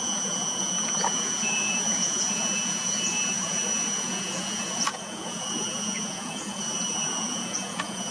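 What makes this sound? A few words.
insects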